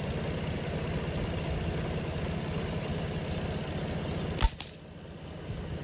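A single shot from a .177 Benjamin Trail NP Mark II nitro-piston break-barrel air rifle: one sharp crack about four and a half seconds in, followed a fraction of a second later by a fainter click. Before the shot there is only steady low background noise.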